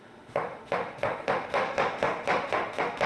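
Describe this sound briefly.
Chef's knife finely chopping garlic cloves on a plastic cutting board.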